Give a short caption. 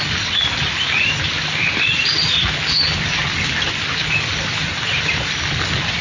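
Birds chirping over the steady hiss of falling rain.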